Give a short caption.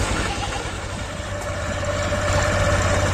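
A motorcycle engine running steadily while riding.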